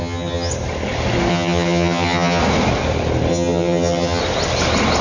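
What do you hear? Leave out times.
Small waves washing and breaking on a rocky, pebbly shore in a steady wash.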